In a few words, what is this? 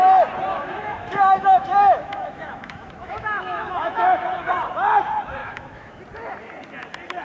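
shouting voices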